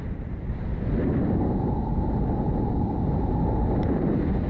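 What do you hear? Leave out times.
A touring motorcycle on the move: engine and wind rushing over the microphone in a steady rumble.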